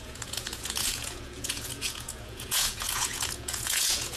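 Foil wrapper of a 2015 Panini Prism football card pack crinkling and tearing as it is opened by hand, in short crackles, with the sharpest about three seconds in and another near four seconds.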